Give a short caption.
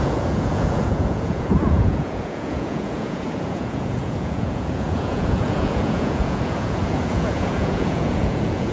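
Ocean surf breaking and washing up a sandy beach, with wind buffeting the microphone.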